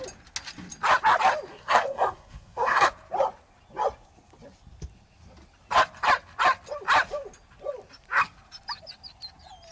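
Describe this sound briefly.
Dog barking in rapid, excited bursts while playing.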